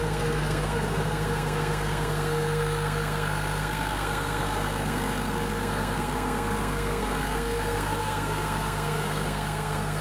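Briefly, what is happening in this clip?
Massey Ferguson 168 tractor's four-cylinder diesel engine running steadily while it tows and drives a Schuitemaker Feedo 70 feed wagon that is unloading feed.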